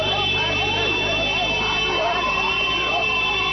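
Car horns sounding together in one continuous, unbroken honk, the way a wedding car convoy celebrates, over a crowd's shouting and calling voices.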